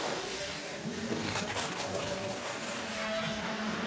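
Downhill skis running fast on a hard, icy course: a steady rushing hiss of edges scraping the snow, mixed with wind, with short scraping surges as the skier carves. Faint held tones sound in the background.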